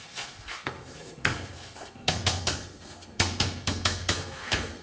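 Chalk tapping and scratching on a blackboard as words are written, in quick clusters of sharp taps.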